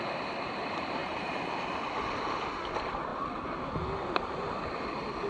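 Steady rush of river water flowing over travertine ledges at a waterfall, with one short sharp click a little past halfway.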